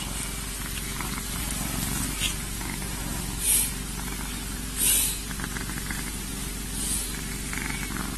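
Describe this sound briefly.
Scottish Fold cat purring steadily while being stroked, close to the microphone.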